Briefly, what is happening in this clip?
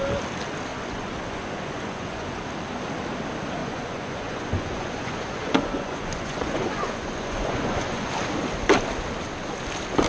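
Steady rush of river rapids heard from inside a whitewater kayak, with a handful of sharp splashes from the paddle strokes spread through.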